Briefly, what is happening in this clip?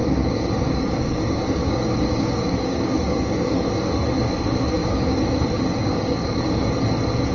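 Gas brazing torch flame hissing steadily as a refrigerator capillary-tube joint is brazed.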